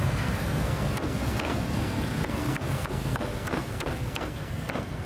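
Cleaver chopping grilled pork on a thick round wooden chopping block: a string of sharp knocks, about three a second, from about a second in. Under it, a steady low rumble of street traffic.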